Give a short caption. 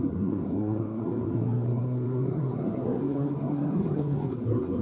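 Engine and road noise heard inside the cabin of a 2012 Mini One 1.6 four-cylinder (75 hp) accelerating hard from a standstill.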